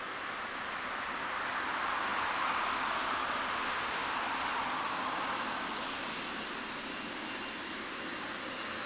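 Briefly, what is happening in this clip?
Boeing 777-300ER's GE90 jet engines running at low thrust with a steady rush.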